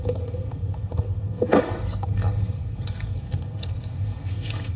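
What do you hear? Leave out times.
Scattered light clicks and clinks from handling tools and parts.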